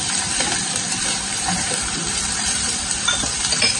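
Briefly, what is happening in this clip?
Chopped onion frying in hot coconut oil in a saucepan, a steady soft sizzle, with a couple of light ticks from the silicone spatula stirring it.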